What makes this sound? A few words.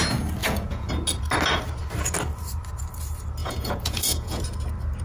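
power drill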